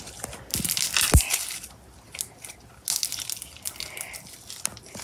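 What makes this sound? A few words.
slime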